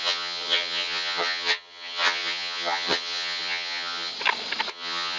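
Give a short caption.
Light clicks, taps and scrapes of hands and a screwdriver working on the engine's metal parts as the fuel tank is set in place.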